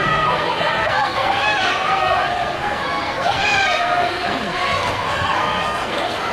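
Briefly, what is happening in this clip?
Arena crowd noise at a wheelchair basketball game: many overlapping voices chattering and calling at once, fairly steady in level.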